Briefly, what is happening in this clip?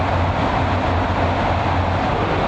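Steady, loud cabin noise inside a KC-135 Stratotanker in flight: the constant drone of engines and airflow through the fuselage, with a strong low hum underneath.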